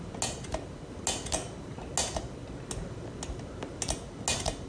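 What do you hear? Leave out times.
Plastic piping bag crackling with sharp, irregular clicks as it is squeezed to pipe cream cheese topping.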